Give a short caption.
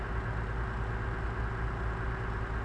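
Heavy construction equipment's engine idling steadily, an even drone with a low hum that does not change.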